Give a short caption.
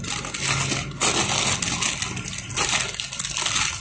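Thin clear plastic bag crinkling and rustling as hands pull it open and work a toy plane out of it.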